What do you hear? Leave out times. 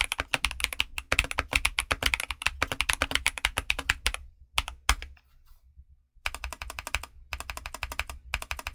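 Fast, continuous typing on a modded Redragon Shaco Pro mechanical keyboard with Epo Budgerigar switches, LDPE and PE foam inside, and YMDK Godspeed PBT keycaps.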